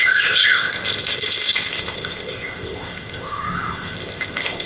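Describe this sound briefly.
Water splashing and dripping as a hand pats the flooded soil at the base of a potted jasmine plant, in two bursts.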